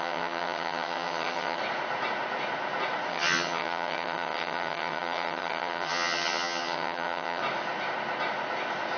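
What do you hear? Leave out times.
Sound unit of a radio-controlled 1/14-scale Scania R620 truck playing a steady simulated diesel idle, with short bursts of hiss a few times.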